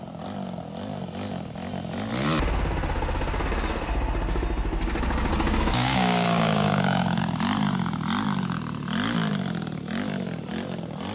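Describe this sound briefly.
Tao Tao DBX1's oil-cooled 140cc single-cylinder dirt-bike engine revving as the bike is ridden.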